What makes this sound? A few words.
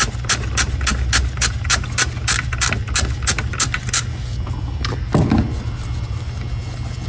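ratchet wrench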